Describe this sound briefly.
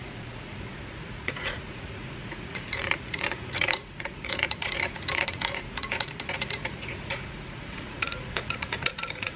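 Long metal spoons stirring juice in two glass tumblers, clinking quickly and repeatedly against the glass sides.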